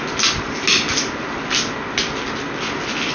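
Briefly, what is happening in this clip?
Scattered light clicks and ticks at irregular intervals over a faint steady hiss.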